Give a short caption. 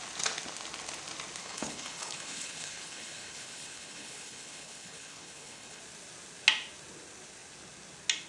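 Hot oil sizzling steadily as battered cauliflower pieces deep-fry, fading in the later part. Scattered sharp metallic clicks.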